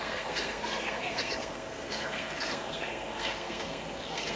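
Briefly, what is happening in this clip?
Birds chirping and calling in many short, quick notes, faint.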